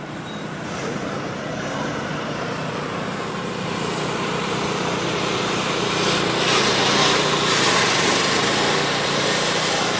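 Small petrol engine of a walk-behind road-works machine running steadily, growing louder through the clip, with a harsh high hiss from the cutting loudest about six and a half to seven and a half seconds in.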